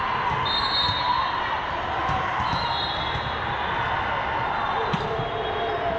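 Indoor volleyball match in a large gym: sharp ball hits, the loudest about four and a half seconds in, and brief high squeaks over a steady din of crowd voices.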